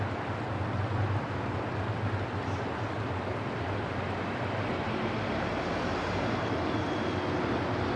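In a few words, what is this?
ship engine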